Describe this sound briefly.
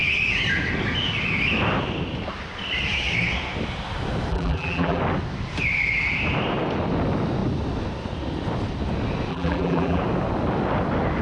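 Go-kart tyres squealing again and again through the corners of an indoor track in short high squeals, over the kart's constant loud running noise.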